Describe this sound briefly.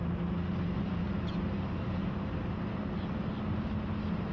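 A MerCruiser 7.4 L big-block V8 inboard powering a Maxum 2800 SCR cruiser under way.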